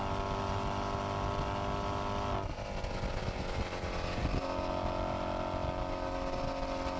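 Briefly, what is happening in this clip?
Maserati Quattroporte Sport GTS's Ferrari-built 4.7-litre V8 accelerating, its note climbing slowly and steadily.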